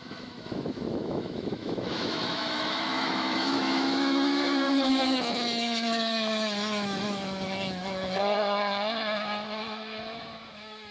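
Rally car engine at high revs approaching and going past: the note swells to a peak, then drops in pitch as the car passes. There is a sudden change in the note about eight seconds in, and then it fades as the car moves away.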